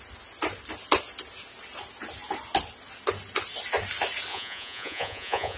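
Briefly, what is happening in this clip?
A spatula stirring and pressing a thick mash of grated bottle gourd and khoya in a non-stick kadhai, giving irregular knocks and scrapes against the pan, over a steady faint hiss.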